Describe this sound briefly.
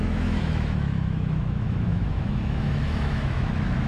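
Street traffic: vehicle and motorcycle engines running close by as a steady, loud low rumble, with vehicles passing.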